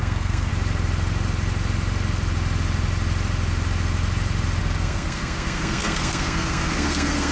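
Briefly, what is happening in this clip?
A vehicle engine running steadily.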